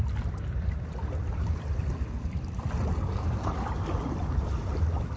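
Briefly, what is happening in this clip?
Seaside wind rumbling on the microphone, with water washing and lapping on the shore.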